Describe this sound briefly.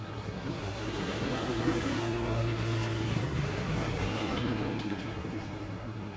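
MIG welder tack-welding a galvanised steel strip.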